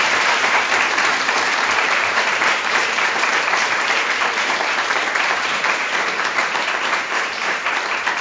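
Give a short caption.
Audience applauding.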